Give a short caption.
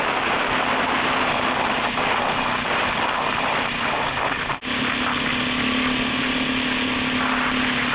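On-board sound of an off-road motorcycle riding a dirt track: the engine runs at a fairly steady speed under a loud, even rush of wind and tyre noise.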